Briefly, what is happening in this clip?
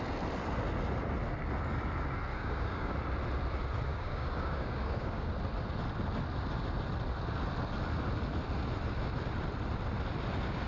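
Wind buffeting the camera microphone and the steady rumble of wheels rolling fast on asphalt, from an unpowered gravity speedtrike speeding downhill. No engine is heard.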